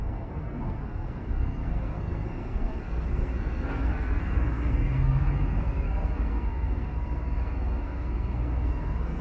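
City street traffic: a steady mix of passing vehicles, with a low engine drone coming through about halfway and again near the end.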